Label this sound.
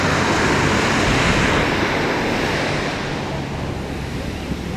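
ocean waves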